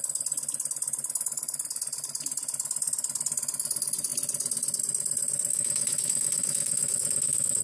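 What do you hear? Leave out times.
A live-steam model engine running and driving a small cast-iron model bandsaw through a thin belt: a fast, even mechanical clatter over a steady high hiss.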